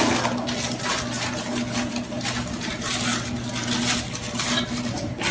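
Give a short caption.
Plastic wrapping crinkling and rustling as the drill press parts are handled in their bags, with many irregular crackles, over a faint steady low hum.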